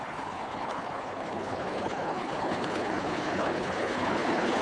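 Road traffic noise: a vehicle's tyres and engine growing steadily louder as it approaches.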